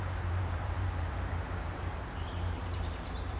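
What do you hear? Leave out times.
Small birds chirping in short, scattered calls over a steady low hum.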